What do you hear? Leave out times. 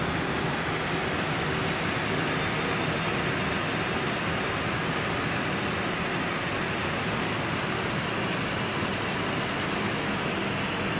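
Steady rushing cabin noise inside an Airbus A320 cockpit on the ground, from the air-conditioning airflow and the idling engines, with a faint low hum under it.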